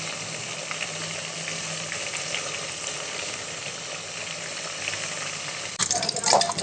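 Fish pieces deep-frying in ghee over a flame a little below medium: a faint, steady bubbling with scattered small pops. About five and a half seconds in come a few louder clicks and scrapes as metal forks turn the pieces in the pot.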